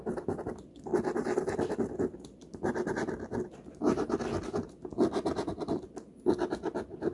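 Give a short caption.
Scratch-off lottery ticket being scratched, the coating rasped off in quick strokes.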